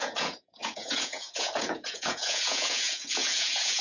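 A small cardboard box being opened and its packaging handled to take out a plug adapter: a run of clicks and taps, then a steady crinkling rustle from about two seconds in.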